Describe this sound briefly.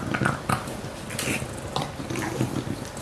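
Two English bulldogs play-fighting, one on its back mouthing at the other, with a run of short, irregular dog noises.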